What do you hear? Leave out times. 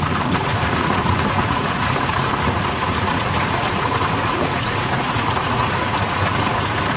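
Creek water flowing, a steady even rush with no breaks.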